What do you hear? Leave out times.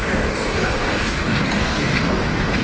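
A Giant Trance X 29 full-suspension mountain bike descending a dirt trail: a steady rush of wind on the microphone over the rumble of tyres on the ground and the rattle of the bike.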